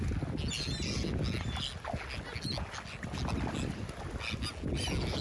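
A feeding flock of gulls calling over the water, with clusters of calls about half a second in and again near the end, over a steady low rumble of wind on the microphone.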